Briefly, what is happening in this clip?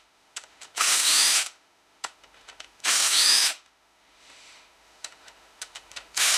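Cordless ratchet run in a series of short bursts, about eighteen in all with brief pauses between, each starting with a quick rising motor whine, as it backs out the camshaft bearing cap bolts on a cylinder head.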